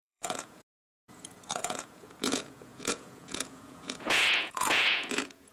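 A string of sharp cracks and crunches at irregular intervals, with two louder, longer noisy crashes about four and five seconds in.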